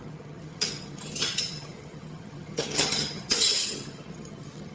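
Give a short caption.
Metal utensils clinking and clattering against dishes on a kitchen counter: a few short, separate clatters.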